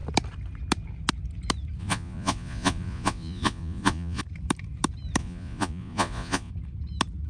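Sharp, evenly repeated knocks of a wooden stick striking the hard woody shell of a wood apple to crack it open, about two to three strikes a second, over a low wind rumble.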